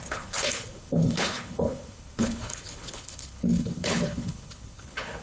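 Plastic PC case fans being handled and set down onto an AIO cooler's radiator: several scattered light knocks and clatters.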